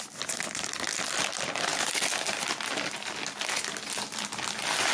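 Clear resealable plastic bag crinkling and crackling as the T-shirt packed inside it is handled, with dense rapid crackles that ease off near the end.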